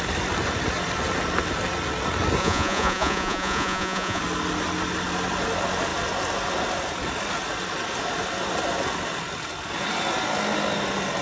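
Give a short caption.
Motorcycle engine running on the move, its note rising and falling with the throttle, under a steady rush of wind on the microphone.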